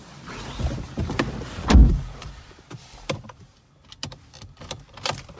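A series of short clicks and knocks inside a car cabin, with one loud, deep thump about two seconds in.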